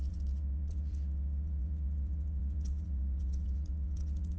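Computer keyboard being typed: several quick clusters of key clicks, over a steady low electrical hum.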